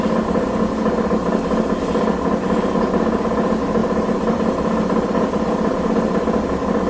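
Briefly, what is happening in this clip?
Steady hum of a motor-driven fan running in a kitchen, holding one even pitch throughout.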